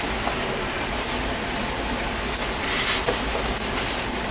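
Paper rustling as a hand turns and brushes the pages of a thick photobook, a few brief soft swishes, the loudest near the end.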